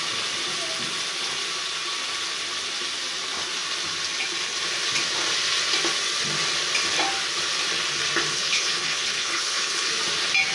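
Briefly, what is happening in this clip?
Cubed potatoes frying in hot oil in an aluminium pressure cooker, a steady sizzle, with scattered light clicks from a metal slotted spoon stirring against the pot.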